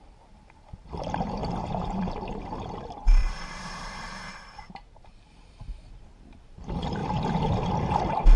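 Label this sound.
scuba regulator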